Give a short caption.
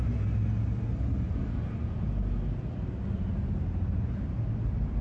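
City street traffic: a steady low rumble of passing cars.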